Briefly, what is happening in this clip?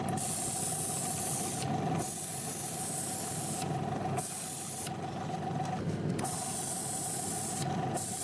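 Paint spray gun hissing as it sprays model parts, the spray breaking off briefly several times, over a steady hum with a faint whine.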